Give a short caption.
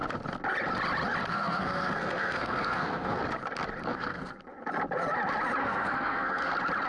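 Traxxas Rustler VXL RC truck's brushless motor and drivetrain whining, the pitch rising and falling with the throttle, heard from a camera riding on the truck.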